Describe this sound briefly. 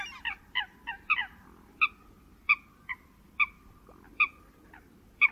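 Eurasian coots calling.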